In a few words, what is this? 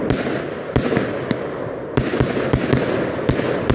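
fireworks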